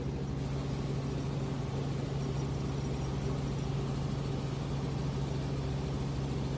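Helicopter engine and rotor running steadily in flight, heard from inside the cabin: a loud, even low hum with no change in pitch.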